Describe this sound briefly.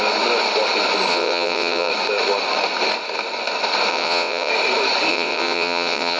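Shortwave AM broadcast on 6160 kHz played through a Sony ICF-2001D receiver's speaker: weak, hard-to-follow speech buried in steady hiss and static, with a couple of brief dips in strength.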